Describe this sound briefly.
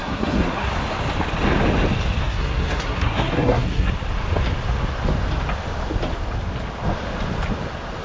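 Semi truck on the road: engine and road rumble with wind buffeting the microphone.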